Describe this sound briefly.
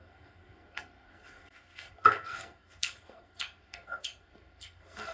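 Kitchen knife slicing a watermelon on a wooden cutting board: a series of sharp knocks as the blade meets the board.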